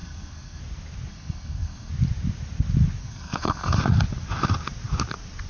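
Low, uneven rumble of wind on the microphone, with a quick run of sharp clicks and knocks in the second half.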